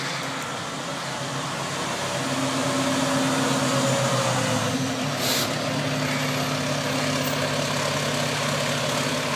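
Engine of a large vehicle idling steadily, with a short hiss about halfway through.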